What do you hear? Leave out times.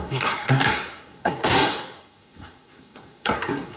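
George Foreman grill being handled on a table: a series of sharp clunks and knocks from its parts being moved and set down.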